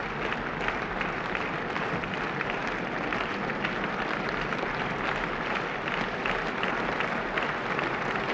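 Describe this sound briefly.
Theatre audience applauding, a dense, even clapping.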